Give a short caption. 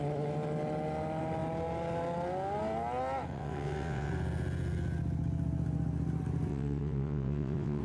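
Motorcycle engines running in street traffic.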